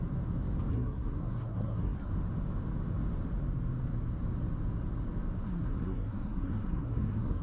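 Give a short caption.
Dacia Jogger TCe 110's 1.0-litre turbocharged three-cylinder petrol engine running at a fairly steady, low hum while the car is driven, over road and tyre noise.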